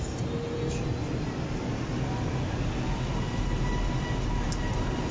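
Steady rumble and hum of a Boeing 747-400's Rolls-Royce RB211 jet engines heard inside the cabin while the aircraft taxis, with a faint steady whine coming in about two seconds in and the low rumble growing a little louder in the second half.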